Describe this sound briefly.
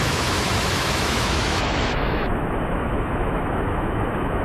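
Small waterfall: white water rushing steadily over rock ledges, a continuous, even noise without pauses.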